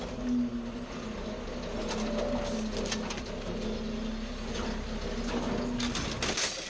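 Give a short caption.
Garbage truck running and moving, its hopper and body rattling and clanking over a steady hum.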